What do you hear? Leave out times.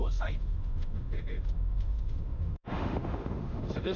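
Car driving, heard from inside the cabin: a steady low road and engine rumble.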